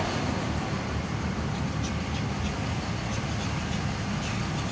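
Steady engine and road noise heard from inside a pickup truck's cab as it drives slowly along a street.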